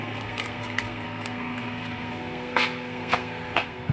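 Steady hum of a running water pump with water spraying, and a handful of sharp knocks, the loudest about three seconds in.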